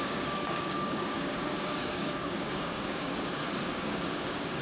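Steady low rumble of background noise filling a large hall, with faint thin steady tones and a single light tap a little under a second in.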